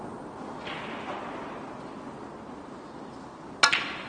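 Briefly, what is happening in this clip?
A snooker shot played in a quiet arena.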